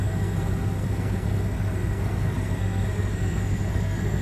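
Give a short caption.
Helicopter in flight, heard from inside the cabin.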